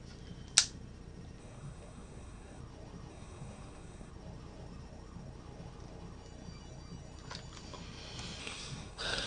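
A hard-to-open package being worked at with hands and teeth: one sharp click about half a second in and a short rustle near the end, over a steady low background hum.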